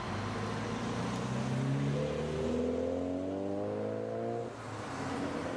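A vehicle engine accelerating, its pitch rising steadily for about three seconds before it cuts off, over a steady hum of road traffic.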